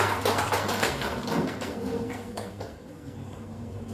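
Scattered hand-clapping from a small audience, a few claps a second, thinning out and dying away about two seconds in.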